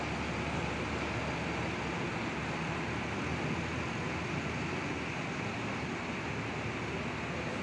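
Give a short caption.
Long-distance coach's diesel engine running as the bus moves slowly, a steady low rumble under an even hiss.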